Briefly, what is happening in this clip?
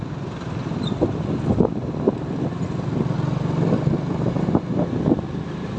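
Motorcycle engine running steadily at road speed, heard from the rider's own bike, with irregular gusty buffeting on the microphone.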